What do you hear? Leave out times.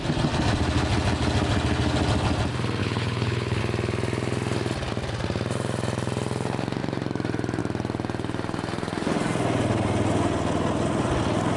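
Briggs & Stratton 5 hp single-cylinder four-stroke engine on a go-kart running under load and revving up and down as the kart is driven, its pitch rising and falling with the throttle, with a few abrupt changes in sound. The engine bogs at times, which the drivers put down to a worn-out, 20- to 30-year-old carburetor.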